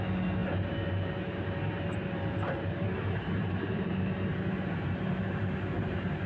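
Excavator's diesel engine and hydraulics running under load with a steady drone as the bucket digs into soil and lifts a full load of earth, with a couple of faint knocks about a half and two and a half seconds in.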